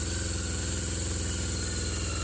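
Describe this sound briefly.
Four-cylinder carbureted motorcycle engine idling steadily during carburetor synchronization.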